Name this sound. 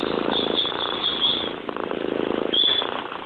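animal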